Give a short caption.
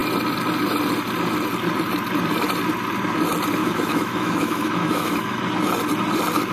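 Electric blender motor running steadily at one constant speed, whirring through a jar of oil and powdered sugar.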